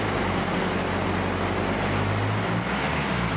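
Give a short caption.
2009 Mazdaspeed3's turbocharged four-cylinder engine on a dyno: a few short revs.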